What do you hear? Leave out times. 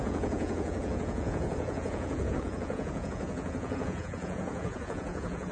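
Two-bladed turbine police helicopter hovering low and descending to land: a steady, loud beat of the rotor blades over the engine.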